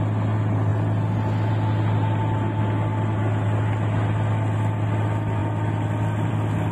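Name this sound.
combine harvester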